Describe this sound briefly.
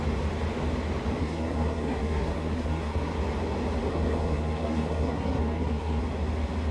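Passenger train running, heard from inside the carriage.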